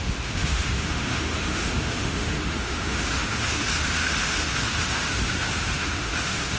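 Wind buffeting the microphone, an irregular low rumble over a steady outdoor hiss.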